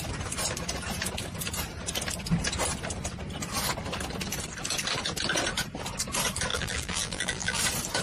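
Eating sounds: noodles slurped and chewed, with chopsticks clicking against the plates in short irregular ticks. The clicks and slurps come louder in a cluster about five seconds in and again near the end.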